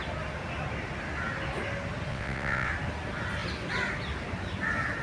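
Crows cawing: several short caws spaced a second or so apart, over a steady low outdoor background noise.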